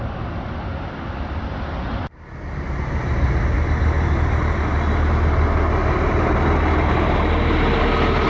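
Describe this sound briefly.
Regional diesel railcar passing close at low speed.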